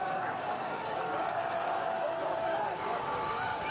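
Stadium crowd noise with scattered indistinct shouting and voices, a steady din during a football play.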